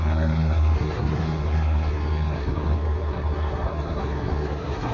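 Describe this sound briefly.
A truck engine idling.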